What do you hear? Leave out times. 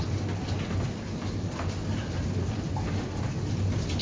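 Steady rain with a low, even rumble, and a few faint taps of a stylus on a tablet screen.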